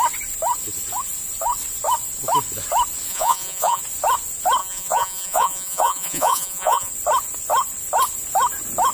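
White-breasted waterhen (ruak-ruak) calling: short, rising notes repeated evenly at about two a second. Near the end a motorcycle engine starts and runs, louder than the calls.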